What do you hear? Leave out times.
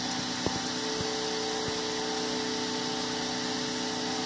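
3D printer extruding filament from its hot end.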